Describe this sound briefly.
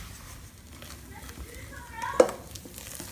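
Wooden spoon folding egg whites into a thick batter in a stainless steel bowl: soft scraping and squishing.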